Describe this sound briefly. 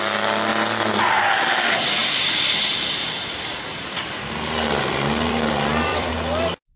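Heavy truck diesel engine with a straight-through exhaust, revving up and down several times.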